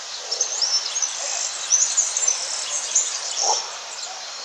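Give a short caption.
Outdoor ambience of small birds chirping over a steady background hiss.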